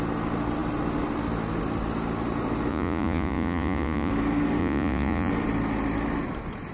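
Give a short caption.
Backhoe loader's diesel engine running under load, its pitch rising and falling as the front bucket pushes and levels soil.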